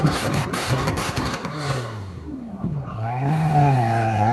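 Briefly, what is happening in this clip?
Lamborghini Aventador SV's naturally aspirated V12 being revved repeatedly from standstill.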